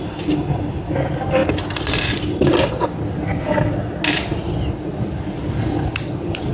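Light clicks and clinks of small objects handled on a tabletop, a small metal snap hair-clip blank among them, with one sharper knock about two seconds in and a few crisp ticks near the end.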